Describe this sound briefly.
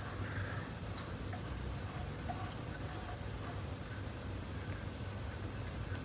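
Insect trilling: a steady, high-pitched, rapidly pulsing trill that goes on without a break.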